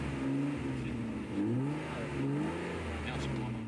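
BMW E30's engine being revved repeatedly, its pitch climbing and dropping back several times, then cutting off suddenly at the very end.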